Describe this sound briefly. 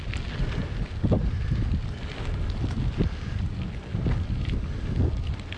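Strong wind buffeting the microphone: a heavy low rumble with scattered thumps.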